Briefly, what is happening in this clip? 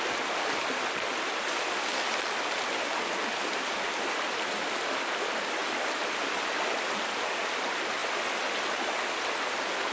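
River water flowing steadily.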